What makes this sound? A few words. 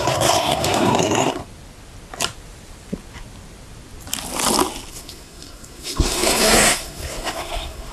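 cardboard box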